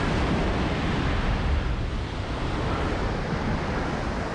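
Ocean surf washing and breaking against sea rocks, with wind rumbling on the microphone.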